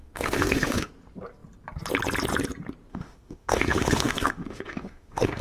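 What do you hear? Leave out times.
Someone drinking from a water fountain.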